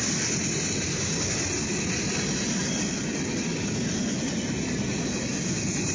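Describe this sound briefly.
Freight train's covered hopper and tank cars rolling past on steel rails: a loud, steady rumble of steel wheels on track with a high hiss above it.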